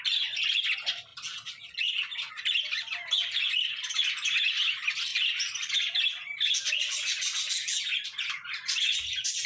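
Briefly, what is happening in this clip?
A flock of budgerigars chattering without pause: a dense, high-pitched mix of warbling, chirps and squawks from many birds at once.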